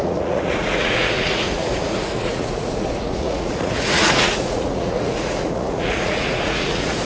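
Skis scraping and hissing across firm snow as a skier makes turns down a steep slope: three swells of hiss, the middle one the loudest and sharpest, over a steady wind rumble.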